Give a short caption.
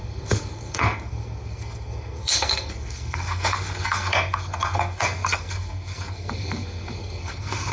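A few sharp knocks and taps of tools handled on a wooden bench.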